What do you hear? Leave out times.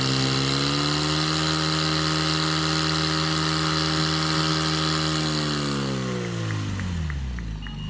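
Portable fire pump's engine running at high revs while pumping water through the attack hoses.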